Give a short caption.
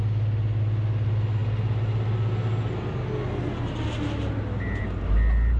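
Komatsu GD655 motor grader's diesel engine running steadily under working load.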